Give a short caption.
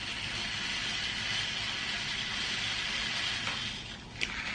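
Dry rice grains trickling through the neck of a plastic water bottle, a steady hissing patter.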